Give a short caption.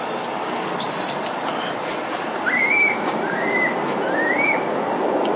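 Forest ambience: a steady high insect buzz.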